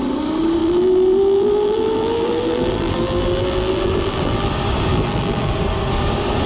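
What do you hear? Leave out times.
6000 W, 72 V electric motor on a small mini bike whining as it accelerates hard from a standstill.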